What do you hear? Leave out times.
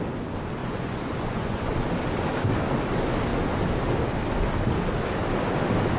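Surf breaking on a sandy beach.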